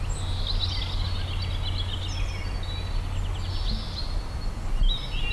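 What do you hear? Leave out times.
Outdoor ambience: small birds chirping in short clusters again and again over a steady low rumble of background noise.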